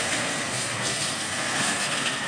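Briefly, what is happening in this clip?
Double-stack intermodal freight train of container well cars rolling steadily past, wheels clacking irregularly over the rail joints with a thin, high wheel squeal running under the noise.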